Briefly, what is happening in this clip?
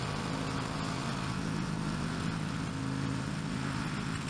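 Walk-behind garden tiller's small petrol engine running steadily under load as its tines churn the soil, holding one steady pitch.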